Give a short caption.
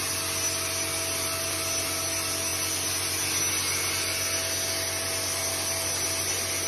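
Handheld electric blower running steadily: a constant rush of air with a faint steady whine.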